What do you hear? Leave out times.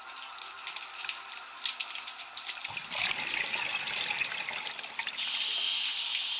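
Scuba regulator exhaust bubbles heard underwater.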